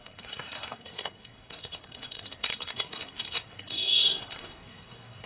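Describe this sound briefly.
Crinkling and crackling of a plastic-and-foil packaging pouch being handled and pulled out of a cardboard box, in a run of quick clicks.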